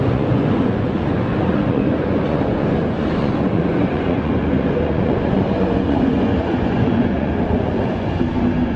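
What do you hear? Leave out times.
PKP Intercity passenger coaches passing at speed, with loud, steady wheel-on-rail noise.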